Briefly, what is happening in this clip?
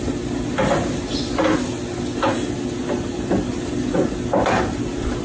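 Wooden spatula knocking and scraping against a frying pan while eggs are stirred, a few irregular clicks and taps.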